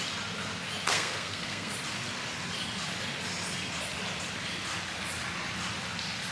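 Steady hiss of rain falling, with one sharp knock about a second in.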